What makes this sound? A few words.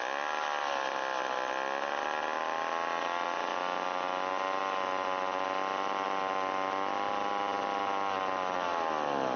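chainsaw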